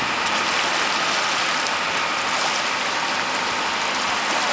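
Steady rushing noise of a boat at sea: its engine running, with water and wind noise over it.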